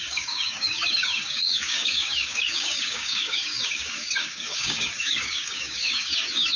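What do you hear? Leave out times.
Helmeted guineafowl calling: a rapid run of short repeated calls.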